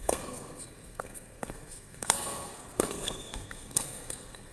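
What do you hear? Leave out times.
Badminton doubles rally.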